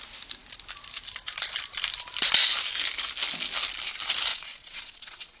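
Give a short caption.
Clear cellophane wrapping being torn and peeled off plastic CD jewel cases, with irregular crackling and crinkling and sharp clicks of the hard plastic cases being handled.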